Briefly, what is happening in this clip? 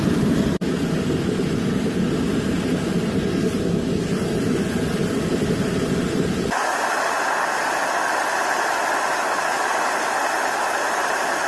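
Forge running hot with its blower forcing air in: a loud steady roar.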